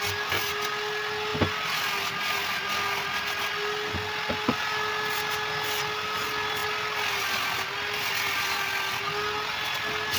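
Hand-held grinder with a white wheel running at a steady pitch while it works the edge of a glass sheet, over a hiss; two short sharp knocks about one and a half and four and a half seconds in.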